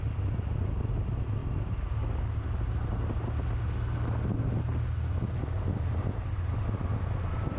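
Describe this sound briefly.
Race car engine running steadily at speed on track, with wind noise on the microphone.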